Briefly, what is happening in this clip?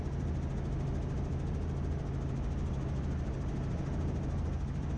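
Robinson R44 Raven II helicopter in cruise flight, heard from inside its cabin: a loud, steady drone of the six-cylinder piston engine and rotors with a constant low hum.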